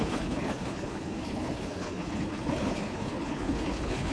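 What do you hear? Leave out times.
Freight cars rolling past close by, a steady rumble and wheel clatter over the rails.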